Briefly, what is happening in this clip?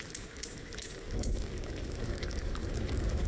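Pilot whale clicks recorded underwater, a dense run of sharp echolocation clicks.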